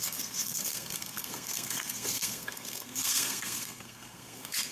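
Foil wrapper crinkling and tearing as a chocolate surprise egg is unwrapped by hand, in irregular short crackles. There is a single sharp click just before the end.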